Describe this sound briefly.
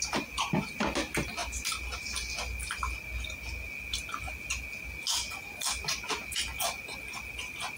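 A person chewing lettuce leaves, quiet, with many small irregular mouth clicks and smacks. A faint steady high-pitched tone runs underneath.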